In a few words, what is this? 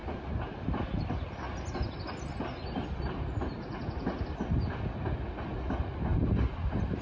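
freight train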